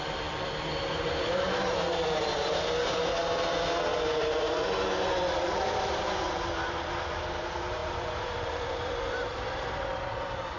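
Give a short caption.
R/C Lunar Module quadcopter in flight, its motors and propellers giving a steady whirring hum whose pitch wavers as the throttle changes.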